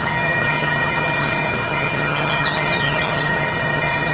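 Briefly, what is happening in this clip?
A train approaching in the distance: a steady hum with several held tones.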